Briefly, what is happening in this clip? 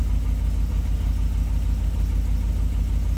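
Cold start of a Dodge Ram's 5.7 Hemi V8 fitted with BBK shorty headers, heard at the tailpipe.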